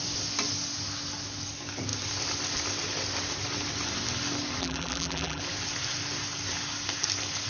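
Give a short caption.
A bhatura deep-frying in hot oil in a kadai: a steady sizzle, with a few light ticks of the slotted spoon against the pan as it is pressed and turned.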